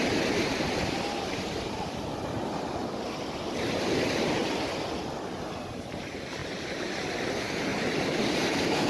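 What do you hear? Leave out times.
Sea waves breaking on a beach.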